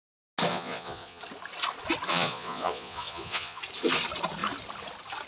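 Water splashing in irregular bursts as buckets are scooped from shallow water and thrown, with people wading. The sound cuts out for about half a second at the very start.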